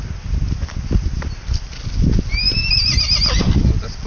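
A pony whinnying once, about two and a half seconds in: a call that rises and then wavers for about a second. Low rumbling noise runs underneath throughout.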